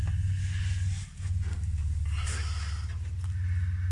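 A steady low rumble with a brief dip a little over a second in. Faint scattered rustles sit above it.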